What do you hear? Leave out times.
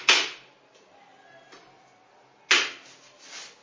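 Hammer blows on the carbon-steel tubes of a collapsible wardrobe frame, knocking the tubes into their plastic joints.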